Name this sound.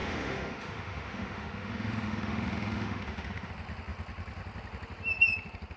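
motorcycle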